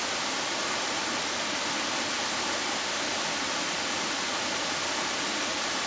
觀音瀑布, 埔里鎮 Nantou County - waterfalls
waterfalls
Zoom H2n MS+ XY